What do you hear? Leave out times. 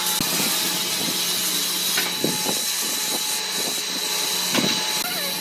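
Wood lathe running: a steady motor hum under the hissing, scraping noise of the spinning wood being worked, with scattered clicks.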